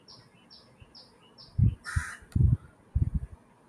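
A bird chirping repeatedly in the background: short chirps that fall in pitch, about two a second. A few low muffled sounds and a brief hiss come in the second half.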